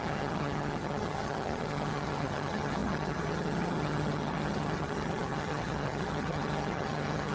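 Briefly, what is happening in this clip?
Road and engine drone heard from inside a moving car, growing louder as it draws alongside a Scania V8 truck.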